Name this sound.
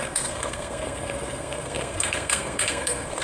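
spoon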